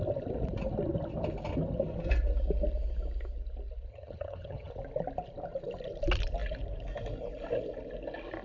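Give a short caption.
A scuba diver's breathing heard underwater.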